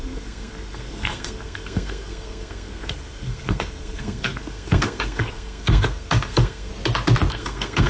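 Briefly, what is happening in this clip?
Typing on a computer keyboard: irregular keystrokes in short runs with pauses between.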